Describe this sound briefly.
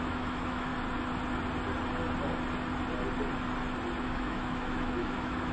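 Quick 861 hot air rework station blowing at airflow 50 while a replacement FPC connector is reflowed onto the board: a steady rushing hiss with a constant low hum that does not change.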